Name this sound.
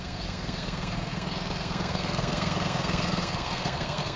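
motorcycle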